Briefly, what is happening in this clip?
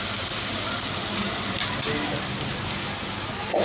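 A rava-coated fish slice shallow-frying in hot oil in an iron pan, the oil sizzling and crackling.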